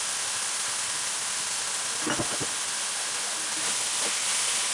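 Minced meat sizzling as it fries in a nonstick pan, a steady hiss, with a metal spatula knocking against the pan a couple of times a little over two seconds in.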